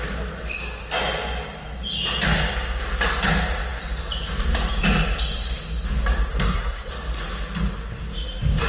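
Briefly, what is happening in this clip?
Squash rally: the rubber ball knocking sharply off rackets, the front wall and the wooden court floor.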